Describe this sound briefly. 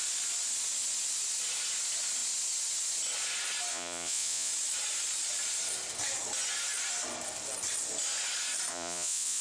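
Vertical form-fill-seal packing machine running: a steady loud hiss with a few irregular knocks and clacks from the mechanism.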